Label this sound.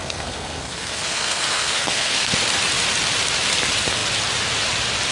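rain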